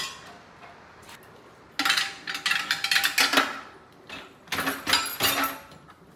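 The grill's removable parts clattering against a dishwasher's wire rack as they are loaded, in several bunches of knocks and rattles. Near the end the rack rattles as it rolls in.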